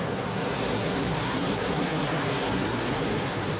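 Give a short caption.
A pack of dirt-track race cars running at racing speed on a clay oval, several engines sounding at once with their pitch wavering up and down as the cars go through the turns and past the fence.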